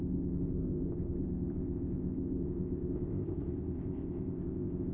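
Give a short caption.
Kawasaki ZX-10RR's inline-four engine through an Arrow exhaust with the baffle removed, running loud under way.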